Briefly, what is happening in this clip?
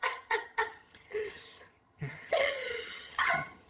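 Laughter.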